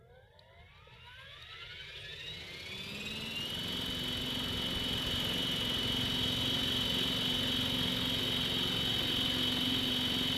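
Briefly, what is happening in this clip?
Electric 500-size RC scale UH-1H helicopter spooling up on the ground.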